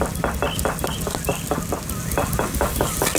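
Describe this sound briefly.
Rice grains dry-roasting in a clay pot over a wood fire, stirred with a wooden spatula: grains scraping and rustling against the clay, with crackling from the hot grains.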